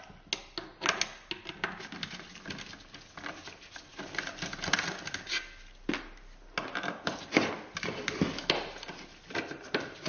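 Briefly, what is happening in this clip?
Irregular small clicks, taps and clatters of metal parts: screws being worked out of an old distributor cap and set down on a car's painted hood, with the cap handled and knocked against it.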